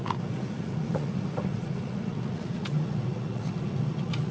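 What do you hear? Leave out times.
Kitchen handling noises from slicing and moving blocks of Spam and a plastic food container: a few sharp clicks and knocks.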